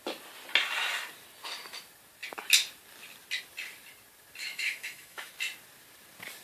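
Irregular soft rustles and clicks of a hand stroking a cat's fur close to the microphone.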